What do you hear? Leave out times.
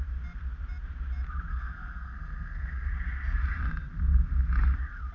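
Wind rushing over the camera's microphone in paraglider flight.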